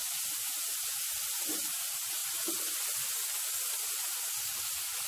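Julienned carrot, capsicum and onion frying in hot oil in a wok with sauces just added, giving a steady sizzle.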